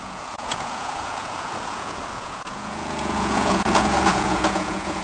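A car engine comes up about three seconds in and is loudest around four seconds as the car accelerates, then settles back a little.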